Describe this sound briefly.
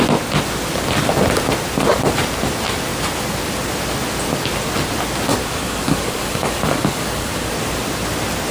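A Bengal kitten pouncing and scrabbling at a cushion on a fabric sofa: irregular soft thumps and taps of its paws, with fabric rustling.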